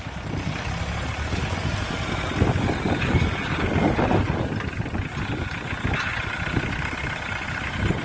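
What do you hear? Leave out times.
Homemade four-wheel-drive tractor's engine running steadily while its front loader lifts brush.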